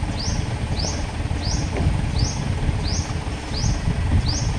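A bird calling from the riverbank, repeating the same short upswept note about three times every two seconds, over a low steady rumble.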